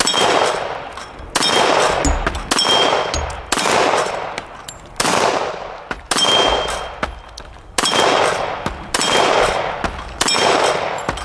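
Glock 41 MOS pistol in .45 ACP firing nine single shots at an uneven pace, roughly one every second or so, each a sharp report with a short echo. Several shots carry a brief metallic ring from the steel plate targets being hit.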